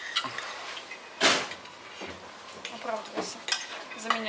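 A metal spoon clinking and scraping against a serving bowl and plate as boiled potatoes are dished up, with a sharp clink right at the start and a louder scrape about one and a half seconds in. Quiet voices murmur near the end.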